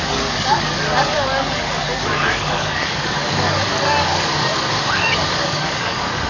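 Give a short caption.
Indistinct voices of people talking nearby over the low, steady running of a vehicle engine.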